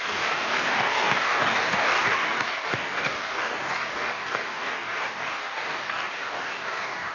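Large audience applauding, loudest in the first few seconds and then slowly dying down.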